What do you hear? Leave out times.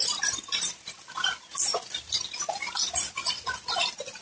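Rain falling on a lawn and wet, puddled ground: a dense, irregular patter of individual drops, with scattered sharper ticks from drops landing close by.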